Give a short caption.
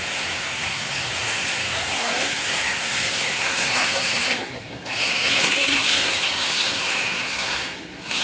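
Busy street-market ambience.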